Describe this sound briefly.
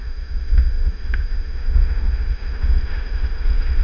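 Wind rumbling on the camera microphone of a mountain bike descending a dirt singletrack, with the bike rattling and knocking over bumps in the trail; a few sharp knocks stand out.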